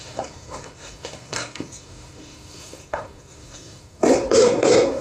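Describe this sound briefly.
Claw hammer driving nails into a board.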